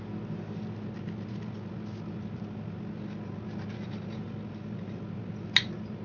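A kitchen knife cutting through a layered sandwich on a plastic tray: faint scratchy sawing over a steady low background hum, with a few sharp clicks near the end.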